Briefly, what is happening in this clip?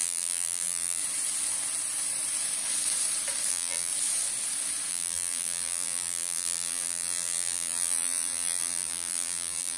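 Lemon slices sizzling in hot olive oil in a cast-iron skillet as they char. A few clicks of metal tongs against the pan are heard as the slices are turned.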